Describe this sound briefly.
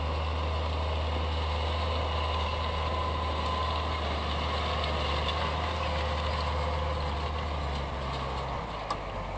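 New Holland T7060 tractor's six-cylinder diesel engine running steadily under load while pulling a plough, a low drone that grows gradually louder.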